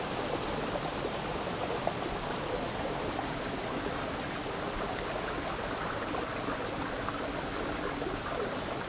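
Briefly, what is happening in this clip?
Steady rush of running water from a forest stream, with a few faint clicks here and there.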